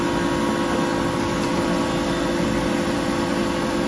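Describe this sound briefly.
Desktop laser cutting machine running with a steady, even hum holding several constant tones.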